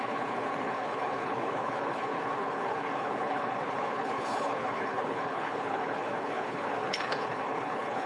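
Metal lathe running with its chuck spinning while a short dowel is machined: a steady motor and gear hum with a few light metallic clinks about four and a half and seven seconds in.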